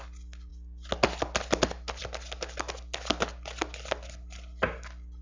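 A deck of Lenormand (baralho cigano) cards being shuffled by hand: a quick run of light card clicks and rustles that starts about a second in and stops shortly before the end.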